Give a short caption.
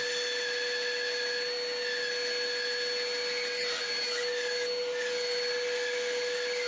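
Metabo BAS 261 Precision bandsaw with its induction motor running, a steady whine with a faint hiss above it, as its blade rip-cuts a wooden board fed along the fence.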